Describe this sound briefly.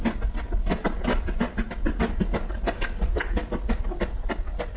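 Close-miked biting and chewing of a shell-coated ice cream bar: a bite through the frozen coating.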